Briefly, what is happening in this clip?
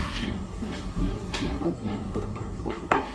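Irregular knocks, taps and scrapes as a refrigerator's metal cabinet is pushed and shuffled by hand into place against a wall. A steady low hum runs underneath.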